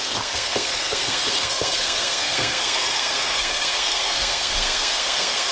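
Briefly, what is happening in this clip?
Onion, tomato and spice masala sizzling in a pot as it is stirred with a wooden spoon.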